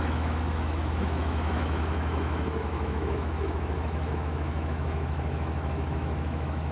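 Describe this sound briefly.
Heavy diesel engines of a Komatsu wheel loader and a farm tractor running steadily with a deep hum, while feed is loaded into a TMR mixer wagon.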